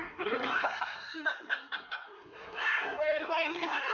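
A man and a woman laughing and making exaggerated, gliding vocal sounds of enjoyment while tasting a snack.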